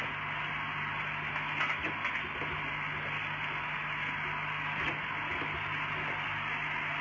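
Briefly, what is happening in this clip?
YX-50G rotary filling, plugging and capping machine running, a steady mechanical whir over a low hum.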